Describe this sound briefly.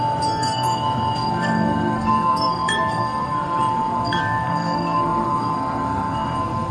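Wind chimes stirred by the breeze: a flurry of bright strikes.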